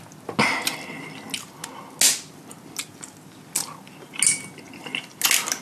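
Snow crab leg shells cracking and snapping by hand in a series of sharp cracks, the loudest about two seconds in, between close wet chewing of crab meat.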